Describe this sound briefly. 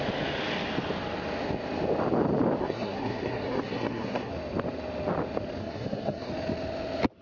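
A BMW G650GS motorcycle's single-cylinder engine running steadily while riding at low speed, mixed with wind rush on the microphone.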